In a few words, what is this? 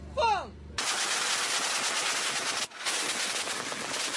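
anti-aircraft gun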